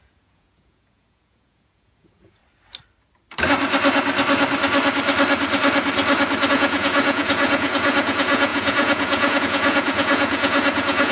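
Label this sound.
lathe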